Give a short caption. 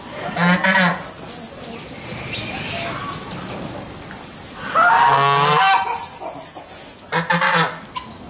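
Poultry calling.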